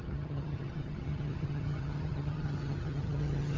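A motor vehicle on the road outside, its engine and tyre noise a low rumble that grows steadily louder as it approaches.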